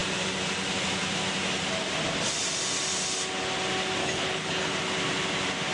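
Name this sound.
woodworking machine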